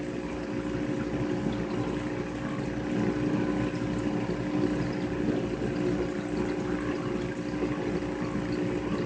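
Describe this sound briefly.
Reef aquarium pumps running with a steady low hum, over the wash and bubbling of circulating water.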